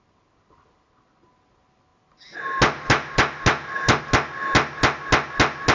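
Small rapid-fire propane noise cannon, spark-ignited, with a spiral-wound barrel, firing a burst of sharp bangs at about three a second. The bangs start about three seconds in, after a steady hiss and faint whine of the gas-air feed begin just before them.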